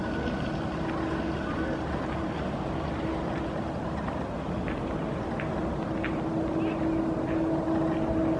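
Steady low drone of a running engine with one constant humming pitch. Short faint high calls come over it, more of them toward the end.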